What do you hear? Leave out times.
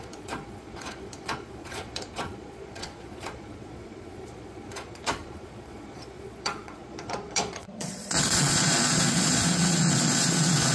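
Metal fabrication in a shop: a long run of irregular clicks and metal taps over a steady low hum as a steel plate is worked and bent in a press brake.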